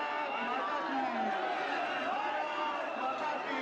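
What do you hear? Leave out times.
Large street crowd shouting and chanting slogans, many voices overlapping, loud and continuous.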